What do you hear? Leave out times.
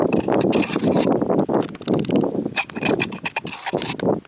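A motor-driven tool runs steadily with a held hum.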